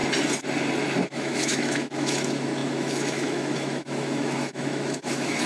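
Beef stock sauce boiling hard and reducing in a stainless steel frying pan, stirred and scraped across the pan with a silicone spatula, over a steady low hum.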